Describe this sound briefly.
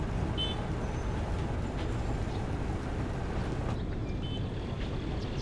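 Steady low rumble of a river ferry's engine running underway.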